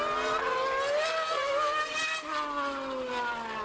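The V8 engine of a 2013 Mercedes Formula 1 car and a Yamaha R1M superbike running hard on track. The revs climb with brief breaks for about two seconds, then fall away steadily.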